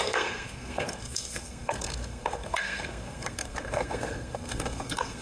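Pliers and wire cutters being handled and set into plastic tool-holder pegs in a metal toolbox drawer: scattered light clicks and knocks, about a dozen spread irregularly over the few seconds.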